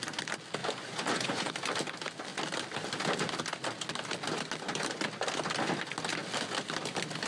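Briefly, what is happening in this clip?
Heavy rain and golf-ball-sized hailstones hammering on a car's roof and windscreen, heard from inside the cabin as a dense, unbroken clatter of hits over the hiss of the rain.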